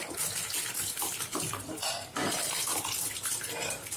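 A metal spoon scraping and knocking against a steel pressure cooker pot as thick cooked dal is tipped out into a pan of sambar, with soft wet splats as it lands. Irregular clinks and scrapes, the sharpest knocks about two seconds in.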